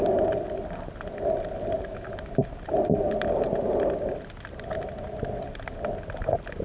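Muffled underwater sound picked up by a hand-held camera in its waterproof housing: a low rushing that swells and fades, a scatter of faint crackling clicks, and a few sharp knocks on the housing, the loudest about two and a half seconds in.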